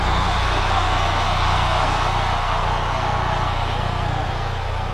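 Large arena crowd cheering, a steady roar that slowly dies down, over a low steady hum from the stage sound system.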